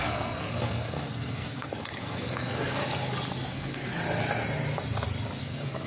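Steel ladle stirring a pot of beef korma, clinking sharply against the pot twice a little under two seconds in and once more near five seconds, over a steady low background hiss.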